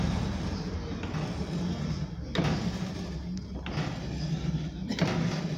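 A motorised kite-line coating machine (a five-nozzle 'submarino') running with a steady low hum and whirring, cutting out sharply for a moment three or four times and starting again.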